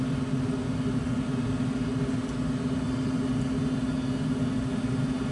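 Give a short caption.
Steady machine hum: a low, even drone with one strong tone that does not change.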